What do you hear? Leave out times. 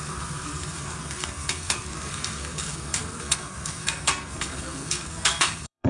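Food sizzling on a hot teppanyaki steel griddle.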